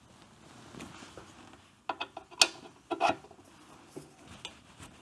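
A few sharp metallic clicks and taps from a small hand tool and metal parts being handled while a rubber hose is worked onto an anodized aluminium breather bottle. They come in a quick cluster starting about two seconds in, with a second group about a second later.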